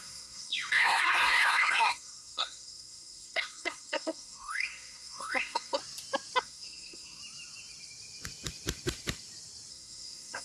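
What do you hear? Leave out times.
Free-range chickens calling: a rooster crowing and hens clucking.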